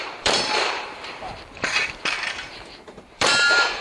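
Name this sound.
pistol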